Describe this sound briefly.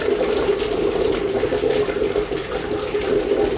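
Dry ice bubbling violently in an electric kettle of hot water, a loud steady churning gurgle as the carbon dioxide sublimes.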